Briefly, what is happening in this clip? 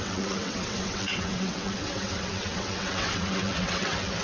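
Steady sizzle of burger meat frying on a flat-top griddle, over a constant low hum, with scattered clicks and taps of utensils.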